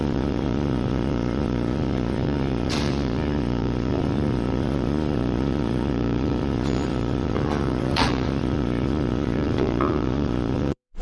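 Steady machine hum of constant pitch with overtones, with a couple of light metallic clinks about two and a half and eight seconds in; it cuts off suddenly near the end.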